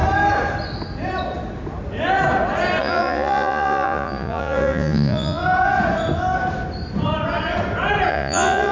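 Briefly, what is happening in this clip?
A basketball dribbled on a hardwood gym floor, with indistinct voices calling out on and around the court, echoing in the large hall.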